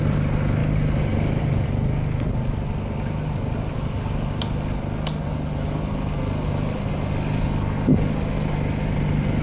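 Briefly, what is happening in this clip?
Motor vehicle engine running steadily at low speed, heard from on board while riding.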